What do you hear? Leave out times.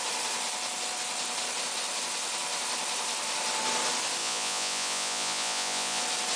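5XZ-5A grain gravity separator running: a steady rushing hiss of grain sliding across the vibrating deck and pouring off into the outlets, over a steady machine hum.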